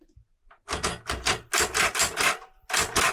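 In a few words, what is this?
typewriter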